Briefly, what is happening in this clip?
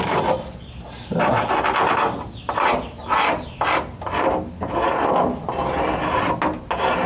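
Rasping strokes of a hand-held marker drawn over rough, rusted steel along the A-pillar seam of a 1939 Ford, marking out the rotten area to be cut out. The strokes come irregularly, some short and some long.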